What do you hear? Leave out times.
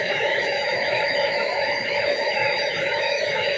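Hand-held hair blow-dryer running, blowing air with a steady rush and a faint whine.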